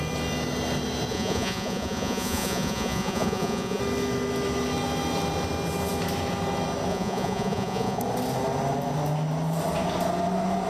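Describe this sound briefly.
Onboard a trolleybus, its electric traction drive whines over steady road and body noise.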